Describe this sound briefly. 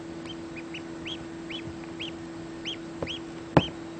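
Newly hatched Aylesbury duckling peeping.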